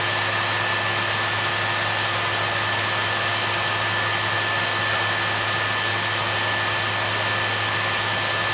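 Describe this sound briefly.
Well-drilling rig running steadily while it drills the bore: a constant machine drone with a low hum and a high, even whine.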